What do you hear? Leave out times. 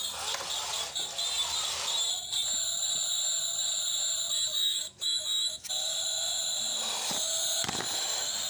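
Small electric drive motors and gears of a toy RC truck whining as it drives across a concrete floor. The whine is steady and high.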